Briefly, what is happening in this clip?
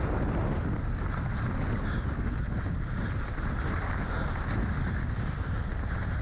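Wind buffeting the microphone over the steady rush and rattle of a mountain bike descending a rough trail at speed.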